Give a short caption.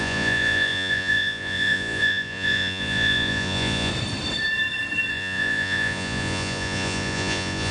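Freight cars' steel wheels squealing as the train rolls through a curve: several high, shifting squeal tones that fade in and out over the steady rumble of wheels on the rails.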